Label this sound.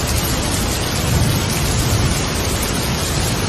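thunderstorm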